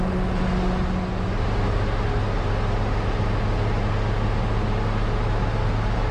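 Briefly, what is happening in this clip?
MSRTC bus running on the road, heard from inside the cabin: a steady engine drone with road noise.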